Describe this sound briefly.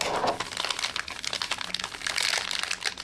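Foil Pokémon booster-pack wrappers and a clear plastic packaging tray crinkling and rustling as hands lift and handle the packs. Two short bursts.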